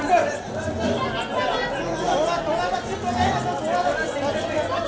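Indistinct chatter of many people talking at once, overlapping voices with no single clear speaker.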